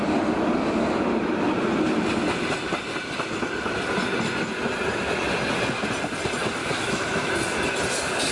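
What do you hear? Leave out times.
A freight train hauled by a 2ES4K electric locomotive passing close by.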